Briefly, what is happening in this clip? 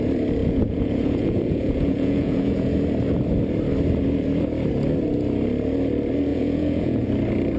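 Off-road dirt bike engine running at close range as the bike rides a trail, its pitch rising and falling with the throttle.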